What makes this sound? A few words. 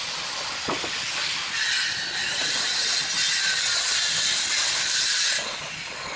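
spray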